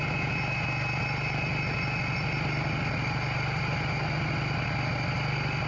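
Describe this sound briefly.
Husqvarna walk-behind concrete saw running with its blade spinning freely in the air, not cutting: a steady engine drone under a high whine.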